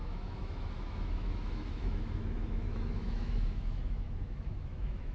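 Road noise heard inside a moving car: a steady low rumble of tyres and engine with a hiss over it.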